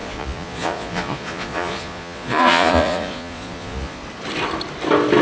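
Light clicks of dry sticks being laid into a sheet-metal barrel stove, with one short pitched call about halfway through and a fainter one near the end.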